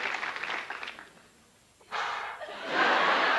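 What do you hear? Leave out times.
Studio audience applauding, with some laughter.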